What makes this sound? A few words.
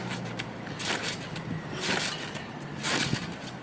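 trampoline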